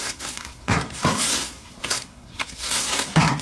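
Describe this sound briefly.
Plastic protective film being peeled off an LCD panel and crumpled by hand.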